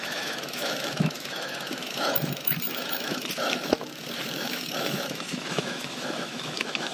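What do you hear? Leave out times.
YT Jeffsy full-suspension mountain bike riding down rocky, rooty singletrack: a steady rush of tyre noise over rock and dirt, broken by many irregular clicks and knocks from the chain and frame rattling over the bumps.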